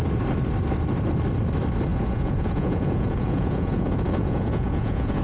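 KTM Duke 390's single-cylinder engine running steadily at cruising speed, around 80 to 85 km/h, heard as a loud, even low rumble while riding.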